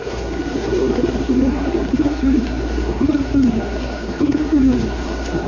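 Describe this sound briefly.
Domestic pigeons cooing over and over, several birds overlapping in low rolling coos, over a steady low hum.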